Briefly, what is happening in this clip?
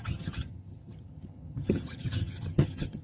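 Hands moving things about and handling objects on a cloth desk mat.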